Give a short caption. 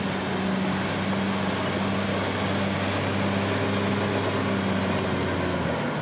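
Caterpillar D6R XL bulldozer's diesel engine running steadily as the dozer pushes and grades dirt.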